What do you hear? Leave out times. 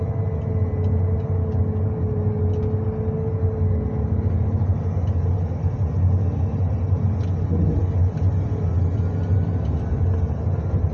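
John Deere 1910G forwarder heard from inside the cab: the diesel engine runs steadily with a low hum while the crane works the grapple, with a wavering whine and a few short knocks.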